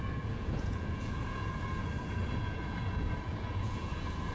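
Eizan Cable Line funicular car running uphill: a steady low rumble with a steady whine over it, and three faint clicks.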